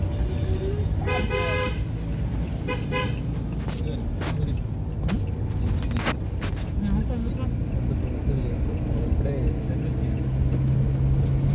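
Steady engine and road rumble heard from inside a moving car, with a vehicle horn honking twice: a longer blast about a second in and a shorter one about three seconds in.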